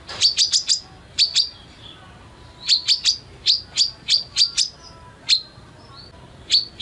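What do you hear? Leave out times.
A female brown-throated sunbird (kolibri kelapa) calling in rapid runs of sharp, high chirps, several notes to a run.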